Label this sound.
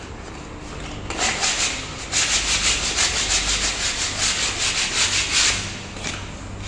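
sandpaper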